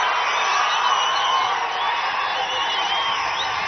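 A large crowd cheering steadily, with scattered whistles.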